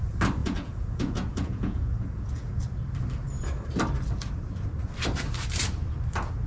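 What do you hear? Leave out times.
Scattered small clicks and knocks, a few in quick runs, from hand work fastening a bug shield to a pickup's hood with screws and plastic washers. A steady low rumble runs underneath.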